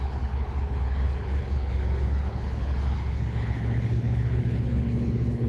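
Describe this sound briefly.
A car engine running steadily with a low drone.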